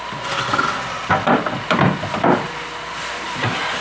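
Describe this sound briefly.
Small wooden drawers of an old apothecary cabinet being slid shut and pulled open.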